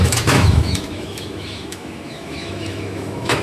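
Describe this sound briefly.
Samsung microwave oven door being opened and shut.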